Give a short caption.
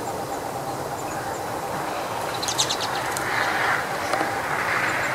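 Small songbirds giving short high calls.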